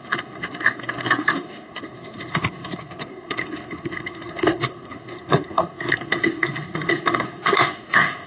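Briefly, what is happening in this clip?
Server CPU heatsink being seated on a motherboard and its mounting screws turned down with a screwdriver: scattered small metal clicks and scrapes.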